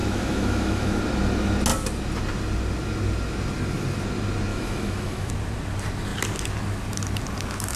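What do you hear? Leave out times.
Steady hum of a hot-meal vending machine heating a packaged meal.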